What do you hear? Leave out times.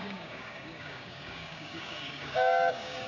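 Steam locomotive whistle giving a held note.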